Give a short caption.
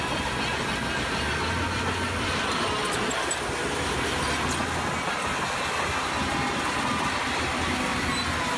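Shantui DH17 crawler bulldozer at work pushing dirt.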